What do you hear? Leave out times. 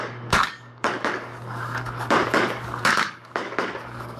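Pistol-caliber carbine firing dozens of rapid shots, mostly in quick pairs.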